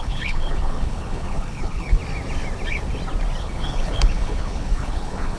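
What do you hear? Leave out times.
Wild birds calling in the bush: many short chirps and calls scattered throughout, over a low steady rumble.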